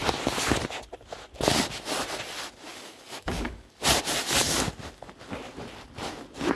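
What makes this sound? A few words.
footsteps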